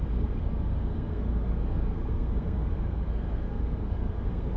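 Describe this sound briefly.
Steady low rumble of a car driving on the road.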